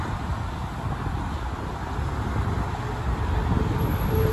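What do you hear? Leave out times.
Street traffic.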